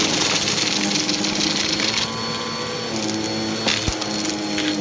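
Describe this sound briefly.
Bissell upright vacuum running while sucking up a pile of fluffy debris full of small hard bits. Its motor tone steps up and down as the nozzle loads and clears, with scattered crunches of grit going through.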